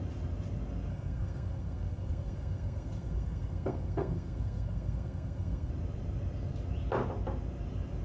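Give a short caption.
Chef's knife slicing garlic cloves on an end-grain wooden cutting board.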